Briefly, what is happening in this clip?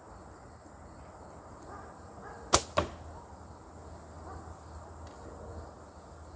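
A compound bow shot: a sharp snap of the string and limbs on release.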